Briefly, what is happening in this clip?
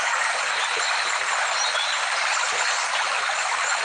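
Small aviary birds chirping and whistling at scattered moments over a steady hiss.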